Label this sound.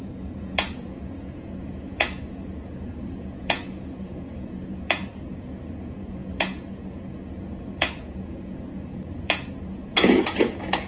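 metronome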